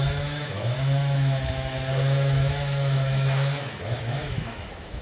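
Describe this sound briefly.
A small engine running steadily off-camera.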